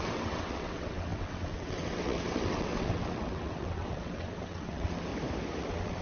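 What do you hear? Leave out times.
Wind buffeting the microphone over open water, with waves washing and splashing.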